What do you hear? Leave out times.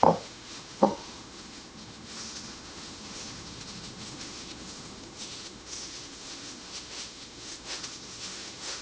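Metal spoon stirring a thick creamy paste with dried rosemary in a glass bowl.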